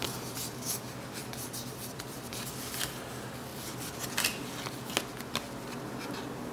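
Basketball trading cards being handled, each card slid off the front of a hand-held stack and tucked behind it. Quiet cardboard sliding and rubbing with occasional light clicks of card edges.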